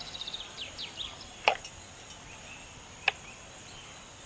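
A metal spoon clinks sharply twice against a ceramic bowl, about a second and a half apart, while runny egg mixture is ladled out. A run of quick, high chirps sounds in the background at the start.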